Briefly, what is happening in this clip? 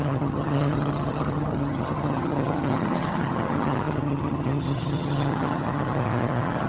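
Yamaha Fazer 250's single-cylinder engine with a straight-pipe exhaust running steadily at speed.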